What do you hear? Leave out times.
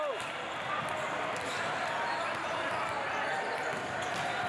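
Crowded sports-hall din of a volleyball tournament.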